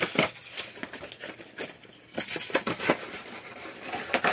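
Packaging handled by hand: crisp plastic and cardboard rustles with scattered light clicks and taps as a small doll is put back into its box or bag.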